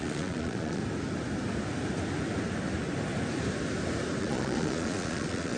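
Pacific Ocean surf washing onto a sandy beach, an even, steady rush of waves.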